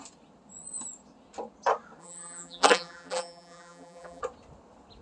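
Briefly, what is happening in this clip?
Cordless drill driving self-tapping screws through a steel blade strip into a wooden beam.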